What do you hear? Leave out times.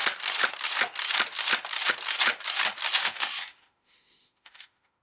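X-Shot Crusher spring-powered, chain-fed foam dart minigun firing rapidly as its handle is worked.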